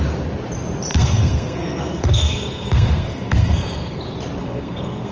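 A volleyball bounced on a hardwood gym floor five times, the last three quicker together, each bounce echoing in the large hall: a server's pre-serve dribble.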